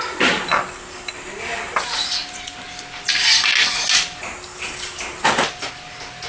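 Ceramic bowl and plate knocking and clinking on a table as crab is handled and broth is poured over rice: a few scattered faint knocks, with the loudest cluster about three and a half seconds in.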